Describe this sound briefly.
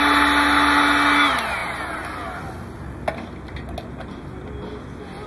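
Hot air gun running.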